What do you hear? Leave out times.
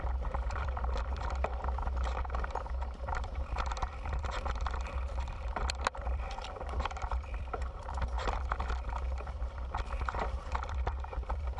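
Mountain bike ridden fast down a dirt singletrack: steady wind rush on the bike-mounted camera's microphone and knobby tyres rolling over dirt, with frequent small clatters of the bike over bumps.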